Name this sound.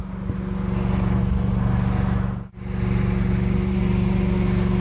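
vehicle engine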